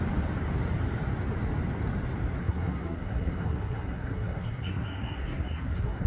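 Steady low rumble of outdoor background noise, with a quick run of short high chirps about four and a half seconds in.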